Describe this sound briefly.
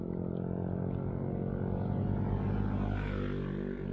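Motor vehicle engine running close by.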